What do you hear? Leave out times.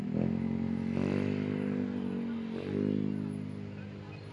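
Motor vehicle engines passing close by on a road.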